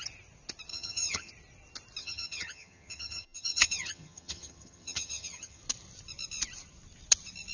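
Short, high-pitched animal calls repeating about once a second, each dropping slightly in pitch. Between them come sharp ticks from a hand tool digging into wet, grassy soil.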